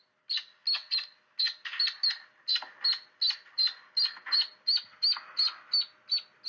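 Duckling peeping: a fast run of short, high-pitched peeps, about three a second, starting about half a second in.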